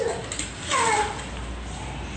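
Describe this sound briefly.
Plastic baby walker rattling and clicking as its wheels roll over a concrete floor, with light high-pitched jingles.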